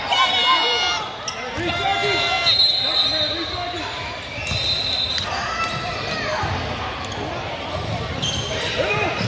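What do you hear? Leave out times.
Basketball being dribbled on a hardwood gym floor, with sneakers squeaking and players and spectators calling out throughout, all echoing in a large gym.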